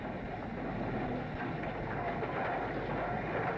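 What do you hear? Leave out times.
Steam locomotive Flying Scotsman, an LNER A3 Pacific, running.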